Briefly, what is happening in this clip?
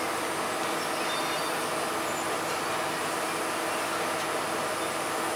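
Airport ramp noise.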